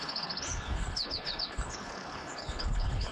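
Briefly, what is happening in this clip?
Several songbirds singing in trills and quick runs of repeated high notes over a steady outdoor hiss beside a river. Low rumbling thumps come and go.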